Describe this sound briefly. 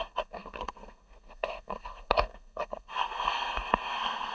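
Close handling noise from a body-worn or hand-held camera: irregular scrapes, rubs and sharp clicks as the wearer moves.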